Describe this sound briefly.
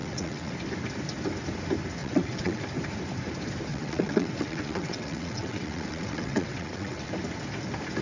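Steady rain falling, with scattered louder drops ticking at irregular moments.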